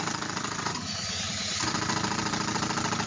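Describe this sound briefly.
Tractor-driven air compressor engine running steadily.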